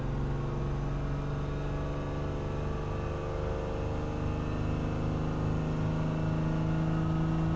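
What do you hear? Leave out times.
A 410,000-mile 12-valve Cummins 5.9-litre inline-six diesel pulling under load on a chassis dyno during a full power run. Its pitch climbs slowly and steadily.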